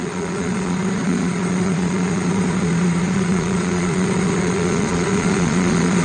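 Steady low electrical hum over a faint hiss, with no speech, growing slightly louder toward the end.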